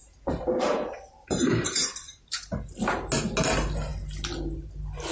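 Eating sounds at close range: gulps of water from a steel tumbler, then the tumbler set down with a sharp metallic clink about one and a half seconds in. A run of soft chewing and rice-mixing noises follows.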